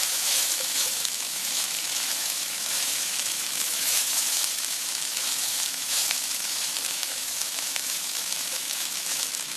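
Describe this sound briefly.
Fried rice with tofu, carrot and peas sizzling in a hot stainless steel wok, with occasional scrapes and taps of a spatula as it is stirred.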